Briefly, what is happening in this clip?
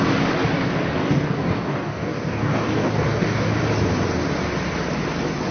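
Heavy rain falling.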